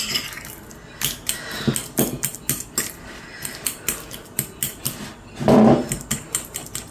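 Metal fork mashing banana in a ceramic bowl: irregular clicks and taps of the fork tines against the bowl, with one louder, fuller sound about six seconds in.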